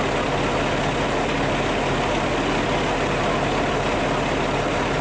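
John Deere 772CH motor grader's diesel engine idling steadily close by.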